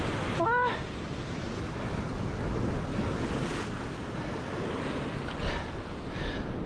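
Ocean surf washing against a rocky shore, with wind buffeting the microphone. A short pitched cry comes about half a second in.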